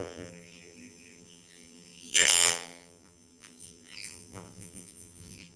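Metal teaspoon clinking as it is handled: a short clink just after the start, a louder clatter about two seconds in, then a few faint small taps.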